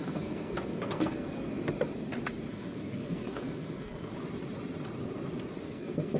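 Steady low rushing background noise with a few light clicks and knocks scattered through it, two of them close together near the end.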